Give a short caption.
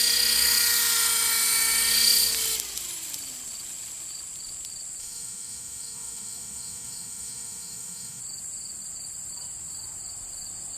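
Radio-controlled model helicopter hovering, its motor and rotor giving a loud, steady, high-pitched whine.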